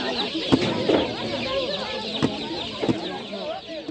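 Many boxed chicks peeping together, a dense unbroken chorus of short high chirps. People's voices and a few knocks from the boxes and baskets being handled sound underneath.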